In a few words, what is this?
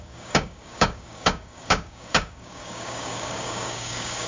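hammer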